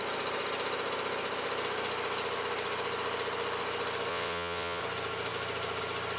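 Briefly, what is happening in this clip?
Gravely 817 walk-behind tractor engine starting through its newly installed muffler.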